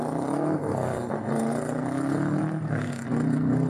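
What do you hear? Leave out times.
A Subaru Impreza rally car's flat-four engine approaches under power.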